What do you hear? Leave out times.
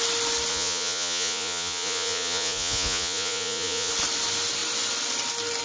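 Upright vacuum cleaner running steadily on carpet: a constant motor whine over a rushing hiss of airflow. Small debris crackles and crunches up through the cleaner head in scattered, irregular clicks as it is pushed back and forth.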